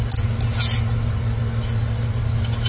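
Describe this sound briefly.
Metal putty knife scraping and prying a cured resin 3D print off the printer's textured build plate: a few sharp clicks and scrapes.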